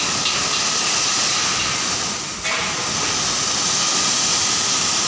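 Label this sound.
dump truck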